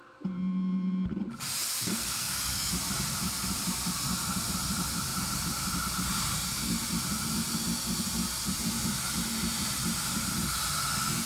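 Plasma cutting torch on a CNC plasma table cutting steel sheet: after a short low hum about half a second in, the arc fires at about a second and a half and gives a loud, steady hiss with a faint crackle as it cuts.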